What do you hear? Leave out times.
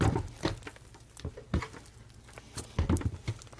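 Stick blender knocking against the crock pot as it is worked by hand through stiff hot-process soap paste, with irregular clicks and soft thuds.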